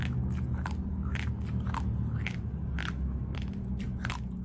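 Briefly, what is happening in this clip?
Raw Daawat organic basmati rice being chewed.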